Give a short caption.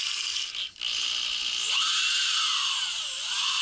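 Handheld angle grinder running loud and steady, its pitch wavering as it bites into the work.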